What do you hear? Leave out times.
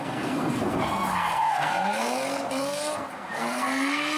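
Rally cars, BMW 3 Series among them, driven hard one after another through a corner.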